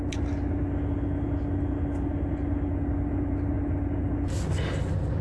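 Steady low hum of a Volvo truck's diesel engine running, heard from inside the cab. A short click comes just after the start, and a brief rustle near the end.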